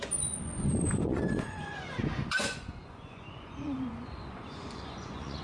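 A push-bar door being opened: handling and rustling noise, then one sharp clack about two and a half seconds in.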